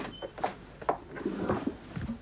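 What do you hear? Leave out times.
Drinking cups and a serving tray clinking and knocking on a tabletop as refreshments are handed out: a run of light, irregular clicks and clunks.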